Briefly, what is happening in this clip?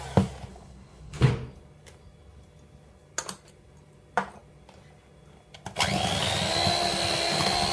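Electrolux electric hand mixer beating butter and sugar in a stainless steel bowl.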